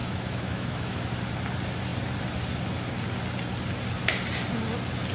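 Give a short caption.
Sugar syrup boiling hard around chenna cubes in a kadai on high flame: a faint, steady bubbling fizz.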